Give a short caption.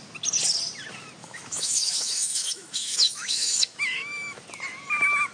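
Infant long-tailed macaque crying in distress: a short whimper.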